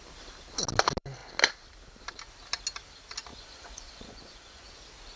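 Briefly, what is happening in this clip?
Screwdriver working the screws of a Razor E95 electric scooter's battery compartment.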